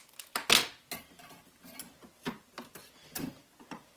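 Irregular clicks and knocks of hard parts being handled: a threaded steel rod tapping against a 3D-printed plastic mount as it is fitted by hand, about a dozen sharp knocks with the loudest just under a second in.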